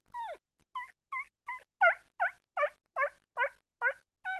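A person imitating a puppy's yelping whimper with the voice: a quick, even run of short high yelps, each falling in pitch, about two or three a second, growing louder about two seconds in.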